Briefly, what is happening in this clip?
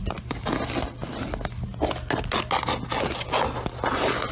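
Handling noise: scattered clicks, taps and rustles as small plastic Littlest Pet Shop figures are moved about by hand on a wooden surface close to the microphone.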